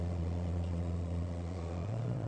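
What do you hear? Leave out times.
Airboat engine and propeller running loud and revving up and down as the boat moves through the marsh.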